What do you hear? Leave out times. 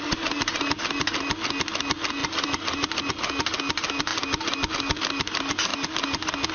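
Battery-powered toy gatling blaster running its motor and firing a belt of foam darts in rapid succession: a steady motor hum under a fast run of clicks.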